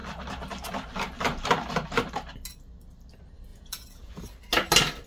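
Metal wire whisk beating a liquid egg mixture in a plastic bowl, quick rattling strokes that stop about two and a half seconds in; after a short pause, a metal ladle clinks a few times against the bowl near the end.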